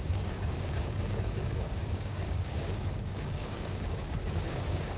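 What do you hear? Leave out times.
Heavy rain pelting a moving car's windshield and roof, over a steady low road rumble and tyre hiss on the wet road, heard from inside the cabin.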